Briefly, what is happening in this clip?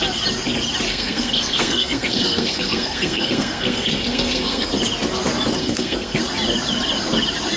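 Insects trilling in steady, evenly pulsed chirps, with bird calls and a few scattered sharp clicks.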